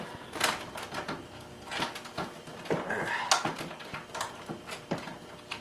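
Cables and plugs being handled behind a computer while a speaker lead is reconnected: scattered plastic clicks and knocks with rustling, one louder knock about three and a half seconds in.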